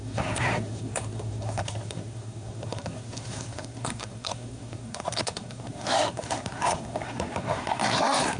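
Zip-around zipper of a Louis Vuitton Zippy Organizer wallet being pulled open in a run of short, quick zipping strokes through the second half. Light clicks and rustles from handling the wallet come before.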